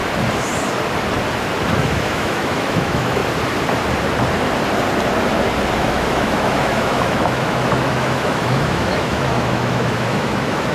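Steady rushing of a river's current flowing past wading anglers.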